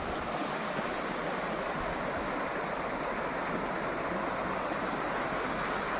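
Small creek's water running steadily over rocks.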